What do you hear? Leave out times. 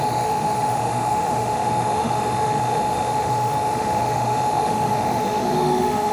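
CNC router spindle, run by a variable frequency drive, spinning up toward 24,000 RPM with no cutting yet: a steady whine.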